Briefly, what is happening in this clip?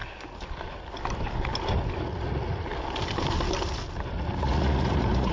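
Mountain bike rolling over a dirt trail.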